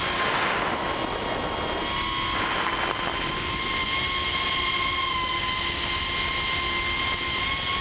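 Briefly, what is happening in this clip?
150 mm FPV quadcopter's brushless motors and propellers heard onboard in flight: a steady high whine whose pitch shifts slightly with throttle, with a few brief rushes of air noise.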